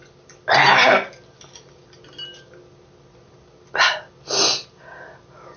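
A woman coughs once, loudly, about a second in. About three seconds later come two shorter breathy sounds in quick succession.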